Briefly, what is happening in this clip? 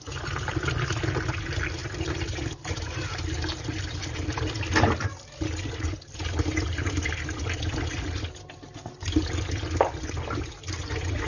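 Kitchen tap water splashing into a stainless-steel sink as plastic and glass jars are rinsed.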